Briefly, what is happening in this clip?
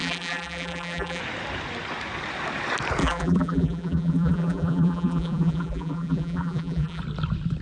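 Swimming-pool water sloshing and splashing at the surface.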